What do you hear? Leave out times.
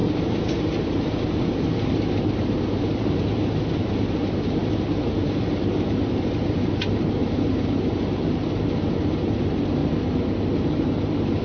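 Scania G460 truck's 13-litre straight-six diesel running under way, heard from inside the cab with road noise.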